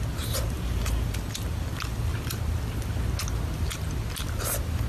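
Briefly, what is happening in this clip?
Close-miked eating.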